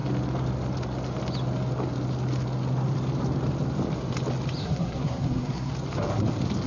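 A steady low hum that stops about five and a half seconds in, followed by a few short knocks.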